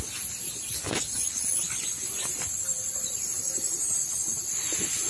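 Insects chirring in a steady, high-pitched buzz, with one sharp knock about a second in.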